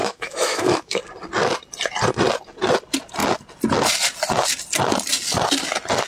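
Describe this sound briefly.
Close-miked crunching of frozen shaved-ice chunks bitten and chewed in the mouth: a dense run of rapid, sharp cracks and crackles, bite after bite.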